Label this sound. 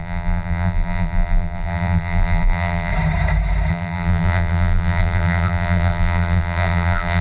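dune buggy engine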